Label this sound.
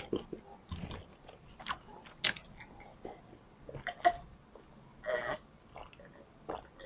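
chewing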